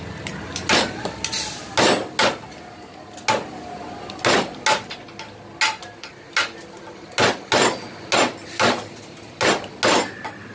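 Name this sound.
hammer, angle grinder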